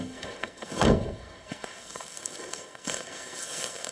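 Car door of a scrapped Mazda 323 opened with a click, then slammed shut about a second in, followed by faint footsteps.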